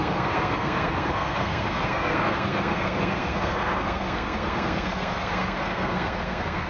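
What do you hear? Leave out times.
Jet airliner engines on the runway.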